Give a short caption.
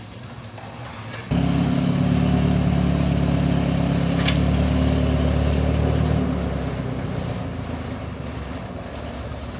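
Forklift engine running.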